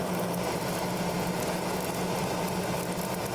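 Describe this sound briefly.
Buns frying in hot oil in a frying pan, with a steady sizzle and a constant low hum under it.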